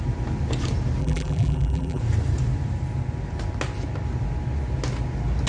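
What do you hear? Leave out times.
A few small clicks and taps as alligator test clips are handled and clipped onto a hair dryer's plug prongs, over a steady low background rumble.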